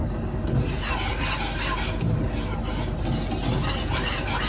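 Wire whisk stirring thick cream sauce in a non-stick frying pan: repeated scraping strokes, with a single knock about two seconds in.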